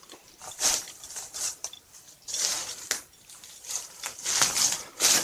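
Footsteps crunching on loose stone rubble: a few slow, irregular steps.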